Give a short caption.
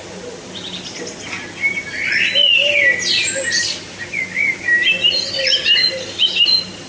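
Several songbirds singing in the evening chorus: short, varied phrases, some of them quick runs of repeated notes, with brief pauses between.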